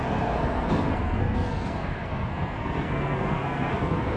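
Road traffic crossing the concrete highway bridges overhead: a steady rumble.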